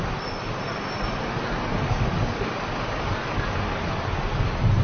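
A low, steady outdoor rumble like street traffic, with wind buffeting the microphone in a gust near the end.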